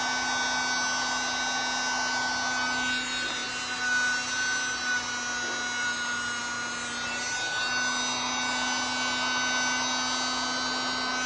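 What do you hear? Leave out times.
Tiny USB-powered handheld vacuum running steadily, with a high motor whine and a rush of air that swells and fades several times as the nozzle moves.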